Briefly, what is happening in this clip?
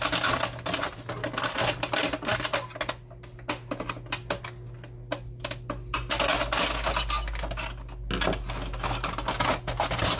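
Plastic housing of an Epson XP-340 inkjet printer being handled and pried apart: dense runs of clicks, rattles and scrapes as a screwdriver works at the snap-fit clips and the side panel is pulled loose, over a steady low hum.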